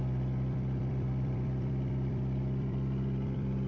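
Kubota MU4501 tractor's four-cylinder diesel engine running steadily at close to 2,000 rpm under the load of an 11-tine cultivator.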